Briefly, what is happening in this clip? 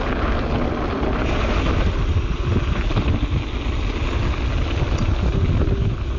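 Mountain bike descending a dirt trail: steady, loud wind rush on the camera microphone mixed with tyre and suspension rumble from the trail surface.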